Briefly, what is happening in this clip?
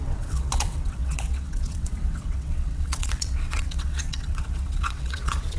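A caracal chewing and biting raw meat, with wet chewing and sharp crunches.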